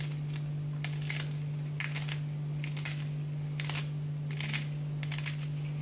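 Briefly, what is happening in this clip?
A small kitchen knife cutting through a bunch of fresh parsley held in the hand.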